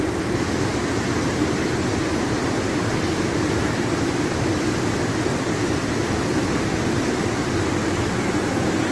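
Steady, unbroken rush of flowing water, an even hiss with no separate splashes.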